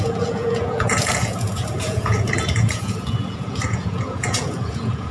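A wet hand patting and smoothing water over a rice bhakri on a hot tawa: wet smearing with a few soft taps.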